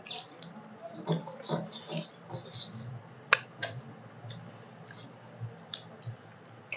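Fingers scraping and wiping the last food off metal plates while eating by hand: scattered small clicks and scratches, with two sharper clicks about halfway through.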